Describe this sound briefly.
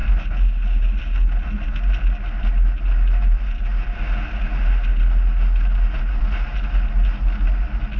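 Smart car driving along a country road: steady engine and tyre noise under a heavy low wind rumble on the exterior camera's microphone.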